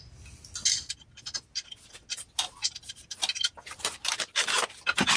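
Steel lug nuts clicking and rattling against the wheel studs and steel rim as they are spun on by hand: a scatter of small metallic ticks that grows busier toward the end, with one louder burst near the end.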